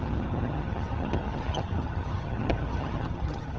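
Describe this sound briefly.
Car driving along a highway, heard from inside: steady engine and road rumble.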